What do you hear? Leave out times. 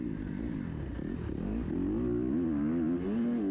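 Kawasaki KX250X dirt bike's 250cc four-stroke single-cylinder engine, heard from on the bike while it is ridden hard.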